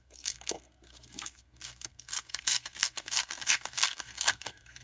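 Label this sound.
plastic packaging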